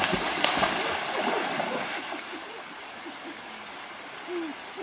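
Water splashing as a boy wades fast through a shallow stream, easing off after about two seconds into the steady rush of the flowing stream.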